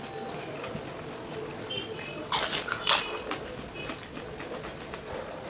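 Two short crunches about half a second apart, near the middle: crisp, hollow panipuri (golgappa) shells cracking as they are eaten.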